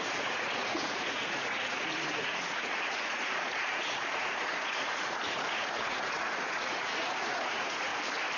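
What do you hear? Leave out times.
An audience applauding steadily and without a break, a long ovation for a performer's bows.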